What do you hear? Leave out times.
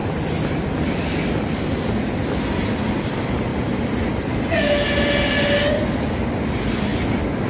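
Approaching freight train hauled by a VL10K electric locomotive.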